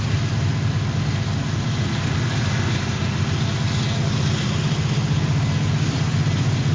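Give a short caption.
Freight train rolling past: a steady low rumble of steel wheels on rail under container cars.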